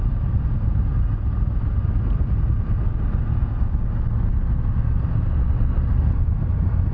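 Wind buffeting on the camera microphone of a BMW F850GS ridden at about 45 km/h, with the bike's parallel-twin engine running steadily underneath at a constant speed. The sound is a steady low rumble with no change in pitch.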